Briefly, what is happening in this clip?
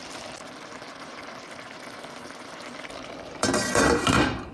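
Chicken simmering in tomato and orange sauce in a frying pan, a faint steady bubbling.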